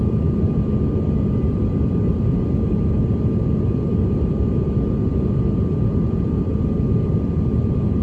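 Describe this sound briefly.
Cabin noise of a CRJ-900 regional jet in flight on descent: a steady rushing drone from the airflow and the tail-mounted General Electric CF34-8C turbofan engines, with a steady high tone running through it.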